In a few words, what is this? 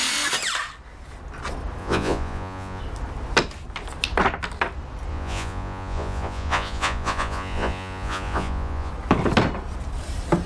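power tool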